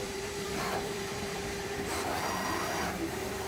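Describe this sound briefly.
Five-axis CNC luggage-trimming machine running: a steady motor hum that drops out and comes back several times, with short rising-and-falling whines as the axes move and scattered sharp clanks.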